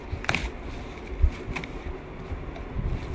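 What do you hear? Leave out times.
Clear packing tape being peeled and torn off a cardboard box, with cardboard flaps scraping and crinkling as they are pulled open. Irregular rustling broken by sharp rips.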